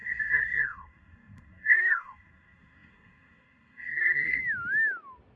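A person whistling three short phrases close to the microphone, each a clear high tone that slides down at the end; the third is longer and wavers up and down before falling away.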